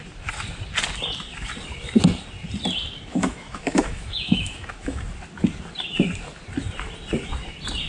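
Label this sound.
footsteps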